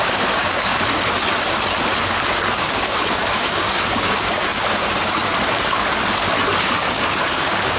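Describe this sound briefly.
Shallow rocky river flowing steadily over stones: an even, continuous rush of water.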